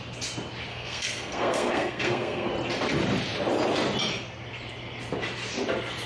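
Metal tool chest drawers sliding open and shut, with tools rattling inside as someone rummages through them. The loudest clatter comes about three seconds in.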